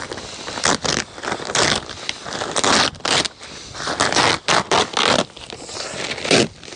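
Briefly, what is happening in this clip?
Worn-out green polytunnel cover being pulled off its metal hoop frame: repeated short bursts of crackling and scraping as the sheet is tugged and dragged over the hoops.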